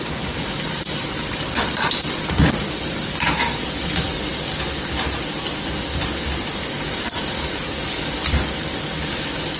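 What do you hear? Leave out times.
Pakoras (batter fritters) frying in shallow oil in a steel pan: a steady, fairly quiet sizzle with scattered pops and clicks.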